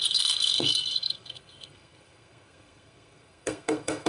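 Plastic ball rattle toy jingling and rattling as a cat bats it, for a little over a second. Near the end comes a quick run of about five sharp clicks.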